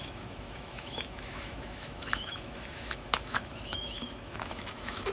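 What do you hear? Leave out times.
Photocards and clear plastic binder sleeves being handled.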